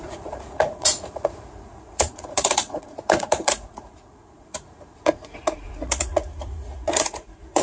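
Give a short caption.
Irregular clicks and taps of a small screwdriver turning screws back into the black plastic housing of a Mercedes PSE central-locking pump, with the plastic parts knocking as they are handled.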